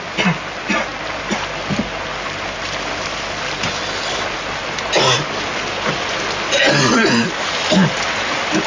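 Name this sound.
cough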